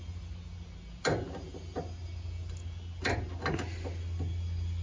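Metal seal pick levering against a rear axle's inner oil seal in the diff housing, prying it out. It gives two sharp clicks about two seconds apart, with a few lighter ticks after the second.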